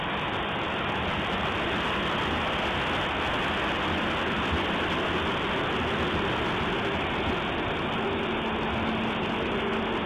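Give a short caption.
Grain dryer fans running: a loud, steady rush of air.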